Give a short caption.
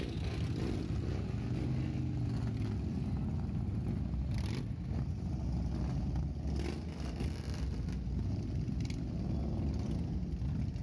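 A group of Harley-Davidson V-twin cruiser motorcycles running together, idling and revving as they pull away one after another, with the engine pitch rising and falling.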